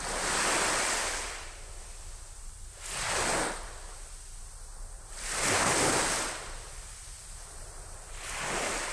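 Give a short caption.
Small, gentle waves washing up on a sandy beach.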